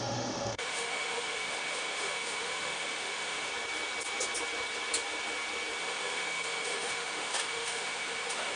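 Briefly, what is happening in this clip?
Electric blower on a coal forge, running steadily with a whirring hiss and a faint whine, the air keeping the fire hot.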